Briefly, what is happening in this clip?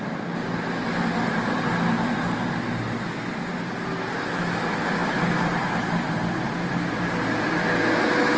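East Midlands Trains Class 222 Meridian diesel-electric multiple unit running alongside the platform, its underfloor diesel engines droning.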